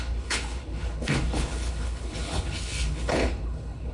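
Phyllo dough sheets being handled and laid into a baking tray: a few short light taps and rustles, the loudest about three seconds in.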